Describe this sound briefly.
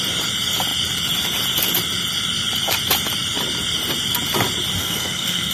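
Steady high-pitched chorus of night insects, with a few faint clicks as a wire-mesh cage rat trap is handled.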